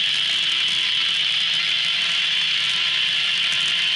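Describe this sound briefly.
Large blade of an 1880s steam-powered circular sawmill cutting lengthwise through a big red elm log, with a steady, high-pitched whine of the saw in the cut.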